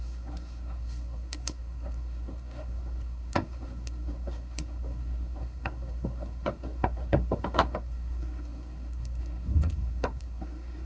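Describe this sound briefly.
Irregular light taps and clicks of a clear stamp being pressed and tapped repeatedly onto an Archival ink pad to ink it up.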